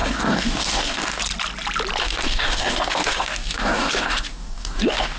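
A small hooked brown trout thrashing and splashing at the surface of shallow river water, in quick irregular splashes, as a landing net is dipped in and lifted out dripping.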